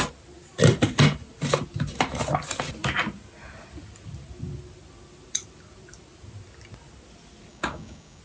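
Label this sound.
handling noise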